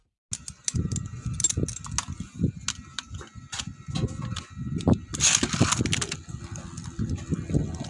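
Metal Fight Beyblade tops, L-Drago Destroy F:D and Diablo Nemesis X:D, being handled and launched into a stadium: scattered sharp clicks and clatters, a brief rasping burst about five and a half seconds in, then the tops spinning and rattling against the stadium floor.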